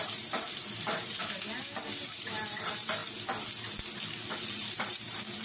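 Garlic and onions sizzling in a little hot oil in a nonstick pan, with a spatula scraping and stirring them in repeated strokes over a steady hiss.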